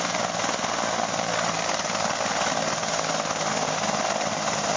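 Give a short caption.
Eurocopter BK 117 twin-turbine rescue helicopter running on the ground with its main and tail rotors turning: a steady, loud mix of turbine whine and rotor sound.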